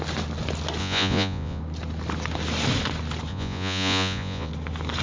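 Rustling and handling noise as a duffel bag and reflective bubble-foil window insulation are moved about inside a pickup's camper shell, with a sharp knock about a second in. A steady low hum runs underneath.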